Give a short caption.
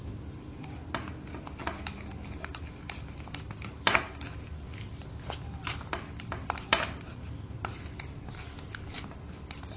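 Metal spoon stirring a thick white glue and hand-lotion slime mixture in a plastic bowl.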